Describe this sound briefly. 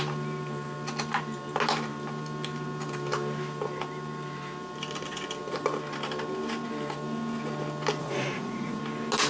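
Scattered light clicks and taps of a pencil and metal measuring tools (a combination square) being set down and worked against a wooden panel on a workbench.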